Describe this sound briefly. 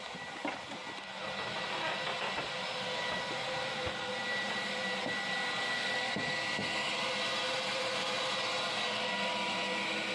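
Air blower of an Air-Dock inflatable boat lift running steadily with a whining hiss, pumping air into the airbags to lift the boat out of the water.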